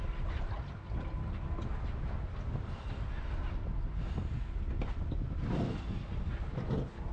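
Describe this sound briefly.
Heavy wind rumble on the microphone aboard a fishing panga, over steady boat and water noise.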